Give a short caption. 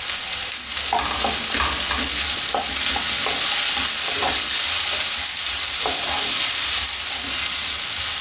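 Breadfruit pieces sizzling in hot oil in a nonstick pan while being stirred with a wooden spatula: a steady sizzle with a few light knocks and scrapes of the spatula against the pan.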